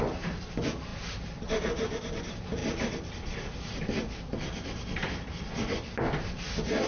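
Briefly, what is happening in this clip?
Pencil writing in cursive on a sheet of paper: the graphite point scratching in irregular strokes.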